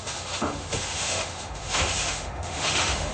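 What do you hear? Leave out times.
Scattered light knocks, clicks and rustling of household items being handled and shifted about while tidying a room.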